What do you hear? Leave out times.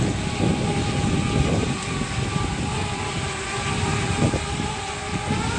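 DJI Spark quadcopter's propellers whining steadily as it flies in heavy rain, over a constant hiss of rain and wind noise.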